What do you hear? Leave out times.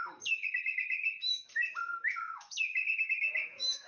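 White-rumped shama (murai batu) singing loudly.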